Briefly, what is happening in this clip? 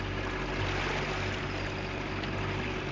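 Boat motor running steadily under a constant rush of water, with a low hum.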